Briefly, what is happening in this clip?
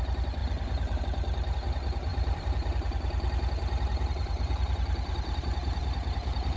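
2015 Honda NC700X's 670 cc parallel-twin engine idling steadily, with an even low exhaust pulse and no revving.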